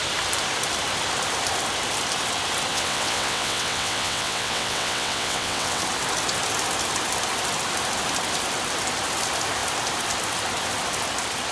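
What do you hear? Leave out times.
Heavy rain falling steadily: a dense, even hiss with many small drop impacts.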